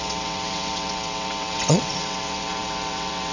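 Steady electrical mains hum in the microphone and sound system during a pause in the speech, with one brief rising squeak about halfway through.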